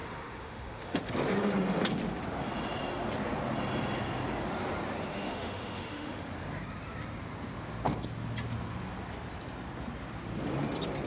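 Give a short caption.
Road traffic passing on a street.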